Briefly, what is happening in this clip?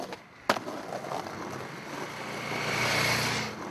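Outdoor traffic noise from a road.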